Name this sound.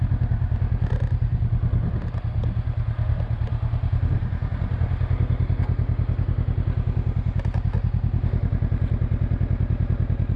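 motorcycle engine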